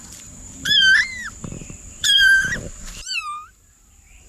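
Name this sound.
kitten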